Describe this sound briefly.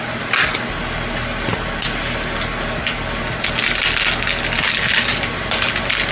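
Packing tape being picked and peeled off a small plastic case of bobby pins.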